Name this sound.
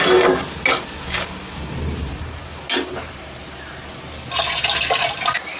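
stirring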